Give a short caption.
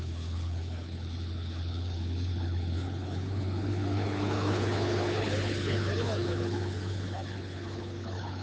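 A motor vehicle's engine running with a low steady hum.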